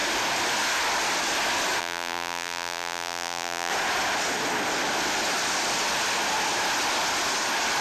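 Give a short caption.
Steady, loud grating rush of a refrigerator cabinet sliding over asphalt with a rider inside, unbroken throughout.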